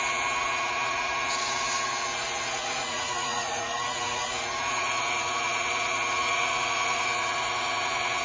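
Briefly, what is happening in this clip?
Small rotary tool with a rubber polishing wheel, clamped in a bench holder, running with a steady whine.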